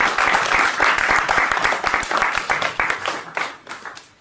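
Audience applauding, a dense patter of many hands clapping that thins and dies away near the end.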